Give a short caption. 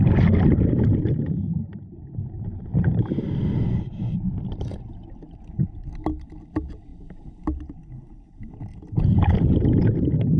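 Scuba diver's regulator breathing heard underwater.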